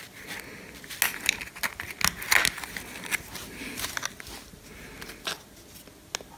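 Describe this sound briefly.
Close-up handling noise: irregular clicks, taps and light rustling as battery cells, their wires and a plastic power bank case are handled.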